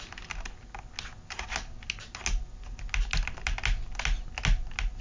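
Typing on a Drunkdeer A75 (M75) mechanical keyboard with proprietary contactless magnetic switches: irregular keystroke clacks, several a second.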